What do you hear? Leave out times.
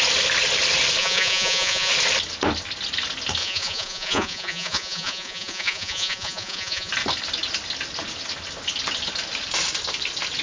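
Pieces of goonch catfish frying in hot oil in an iron wok.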